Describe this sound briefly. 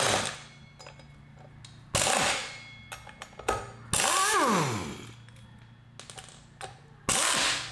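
Pneumatic impact wrench hammering in short bursts, about eight in all, loosening the bolts that hold the rear brake rotor to the wheel. After several bursts the motor's whine falls away in pitch as it spins down, and light metallic clicks come between the bursts.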